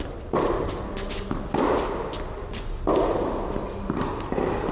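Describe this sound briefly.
Tennis rally in an indoor hall: a few light ball bounces on the court.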